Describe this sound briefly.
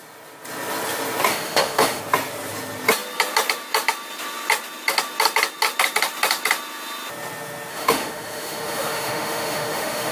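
Metal lathe running with a steady hum, cutting a spiral groove in a steel bar.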